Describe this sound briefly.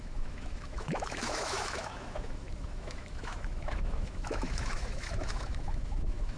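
A hooked redfish splashing and thrashing at the water's surface in several short bursts.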